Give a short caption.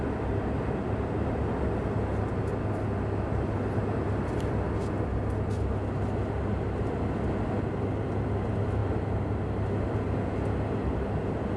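Airliner cabin noise in flight: a steady roar of jet engines and rushing air, with a constant low hum underneath.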